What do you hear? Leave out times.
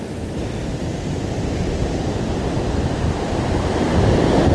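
Surf washing on a beach, with wind on the microphone.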